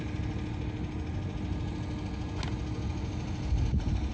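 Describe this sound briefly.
Golf club striking the ball on a short iron pitch shot from the fairway.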